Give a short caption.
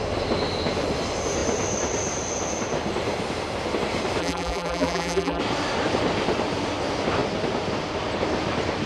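A long container freight train's wagons rolling past on a curve, wheels clattering over the rail joints in a dense, steady rumble.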